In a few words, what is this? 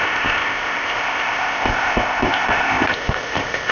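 chick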